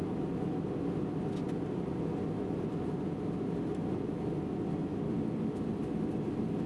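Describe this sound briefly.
Airbus A319 passenger cabin in flight on its descent: the steady low drone of engine and airflow noise heard from inside the cabin.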